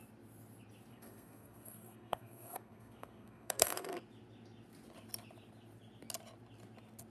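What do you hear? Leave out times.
Steady low hum of a running freeze dryer.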